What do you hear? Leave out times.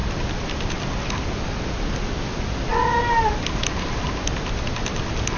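Kitten mewing, 19-day-old kittens.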